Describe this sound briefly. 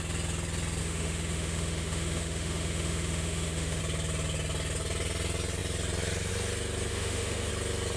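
Diesel engine of a wheeled logging skidder running steadily.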